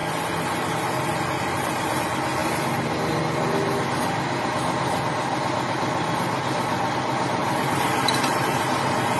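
Steady mechanical hum of machine-shop machinery running, with no pauses or changes.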